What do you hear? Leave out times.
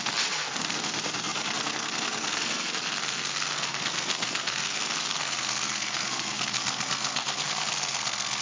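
Two nitro-burning dragster engines running together on open exhaust headers, a loud, harsh, popping idle.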